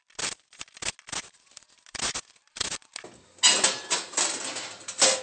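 A string of sharp clicks and knocks at uneven spacing as the screws of a steel breaker-panel cover are backed out with a cordless driver. About three and a half seconds in, the sheet-metal cover rattles and scrapes loudly for about two seconds as it is lifted off the panel.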